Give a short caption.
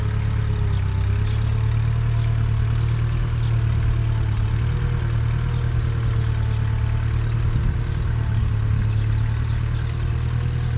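1956 Case 300 tractor engine running steadily under load, pulling a moldboard plow through the ground.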